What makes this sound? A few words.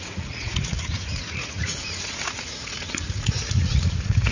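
wind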